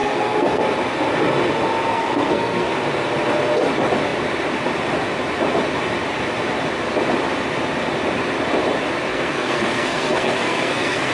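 Eizan Electric Railway Deo 700 series car 721 running along the line with a steady rolling rumble. Its wheels knock sharply over rail joints at uneven intervals, every one to two seconds.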